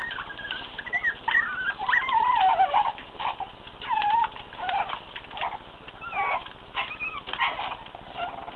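Month-old Staffordshire bull terrier puppies squealing and whining in many short, high-pitched yelps that slide up and down as they play-fight.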